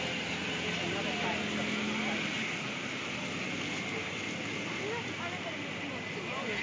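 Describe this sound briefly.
Steady street and traffic noise with faint voices of bystanders talking.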